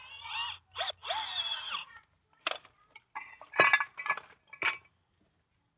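Metal brake parts being handled: a steel caliper bracket scrapes and squeals against the rotor for about two seconds as it is slid into place, followed by several sharp metallic clinks of bolts and parts.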